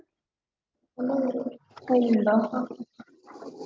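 Speech coming through video-call audio in short, broken stretches, after about a second of complete silence at the start.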